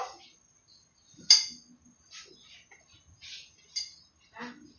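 Scattered clinks and knocks of metal kitchenware being handled, with a sharp clink about one and a half seconds in and another near four seconds.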